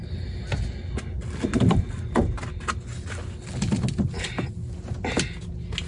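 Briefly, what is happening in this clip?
Irregular knocks, clunks and scrapes of PVC condensate drain pipe and fittings being handled and worked at an air handler's drain pan, over a steady low hum.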